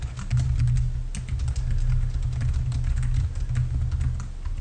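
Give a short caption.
Typing on a computer keyboard.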